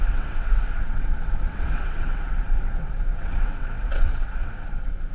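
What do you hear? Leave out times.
Steady wind buffeting on the microphone over the running noise of a vehicle on the move.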